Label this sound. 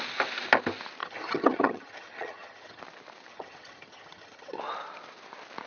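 fish handling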